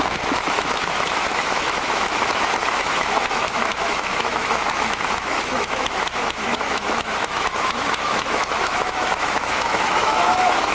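Large hall audience applauding steadily, many hands clapping at once, as the boxer bows after his farewell speech.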